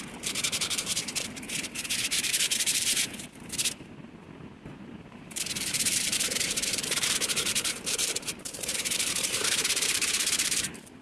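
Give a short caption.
A brass bowl being sanded by hand with an abrasive pad.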